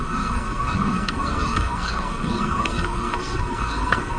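Birds calling around the water: short chirps repeating several times a second over a continuous chatter of calls.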